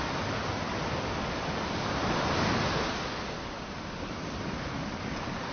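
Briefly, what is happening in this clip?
Sea surf washing onto the shore.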